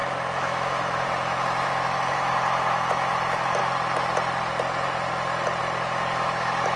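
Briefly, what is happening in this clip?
Sport motorcycle engine idling steadily, heard through a helmet-mounted mic, with a few faint ticks.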